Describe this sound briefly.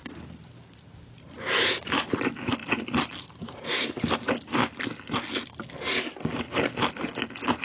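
Close-miked eating sounds of Jjapaghetti black-bean noodles and kimchi.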